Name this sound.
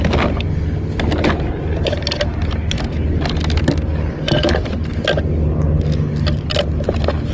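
engine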